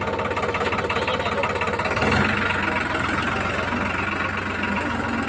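Tractor diesel engine running steadily at idle, a rapid even chugging that grows fuller in the low end about two seconds in.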